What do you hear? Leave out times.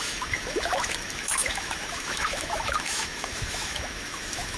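Small lake waves lapping and trickling against shoreline rocks, with scattered light clicks and splashes from hands and a knife cleaning a trout.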